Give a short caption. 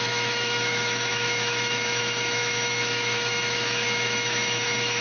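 An electric motor running steadily, a whine over a rush of air, from the router table's dust-collection vacuum or router.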